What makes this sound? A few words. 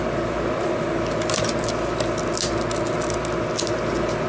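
cable connector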